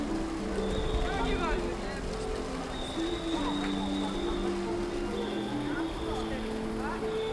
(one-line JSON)
{"title": "Śródmieście, Gdańsk, Poland, at the fountain", "date": "2014-08-13 18:40:00", "latitude": "54.35", "longitude": "18.65", "altitude": "10", "timezone": "Europe/Warsaw"}